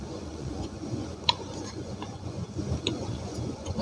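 Dry multani mitti (Fuller's earth clay) being bitten and chewed close to a microphone: three sharp crunches about a second and a half apart over soft chewing.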